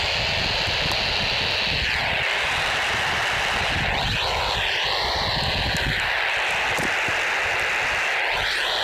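Steady FM receiver hiss from a Baofeng UV-5R handheld with its squelch open on the SO-50 satellite downlink, the satellite only about 1° above the horizon so the signal is buried in noise. Faint wavering tones come through the hiss around the middle and again near the end, over a low rumble of wind on the microphone.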